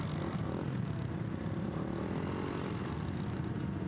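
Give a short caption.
Engines running loudly and steadily, with an ATV's engine rising and falling in pitch as it is driven in slides around the cones.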